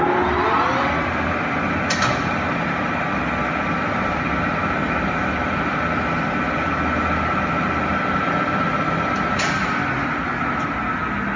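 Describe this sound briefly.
A 1997 Kingston HD-22160 gear-head lathe starts its spindle with a click.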